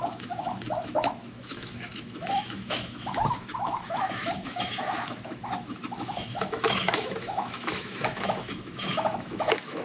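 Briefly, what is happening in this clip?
Guinea pig rumblestrutting.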